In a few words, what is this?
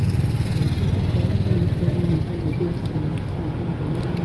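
rumble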